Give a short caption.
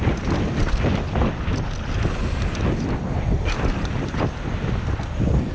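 Wind buffeting the microphone at speed over the rumble of mountain-bike tyres on a dirt and gravel trail. Frequent clatters and knocks come from the bike rattling over bumps.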